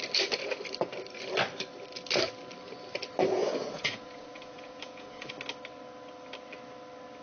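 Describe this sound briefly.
Plastic parts of a 22-inch Transformers Dark of the Moon Ultimate Optimus Prime toy clicking and knocking irregularly as they are handled and moved, some clicks coming in quick clusters.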